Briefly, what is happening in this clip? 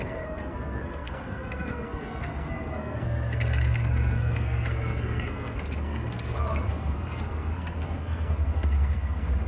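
City street ambience: traffic running along the road.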